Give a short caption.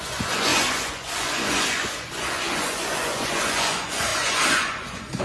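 Hands rummaging inside a cardboard box, with cardboard and packing material rustling and scraping in waves that swell and fade.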